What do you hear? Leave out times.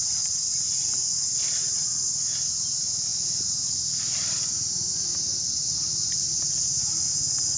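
Insects droning steadily in a high, unbroken band, with a few faint rustles or clicks scattered through it.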